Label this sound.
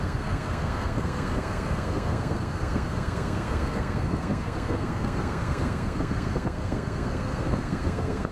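car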